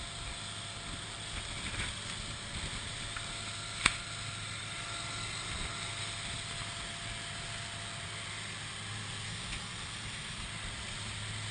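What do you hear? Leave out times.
Boat with an electric outboard running at speed: a steady rush of wake water and wind, quiet with no combustion engine sound, over a faint steady tone.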